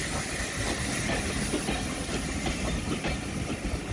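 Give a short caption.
The coaches of a steam-hauled passenger train rolling past close by, their wheels clicking and clattering over the rail joints.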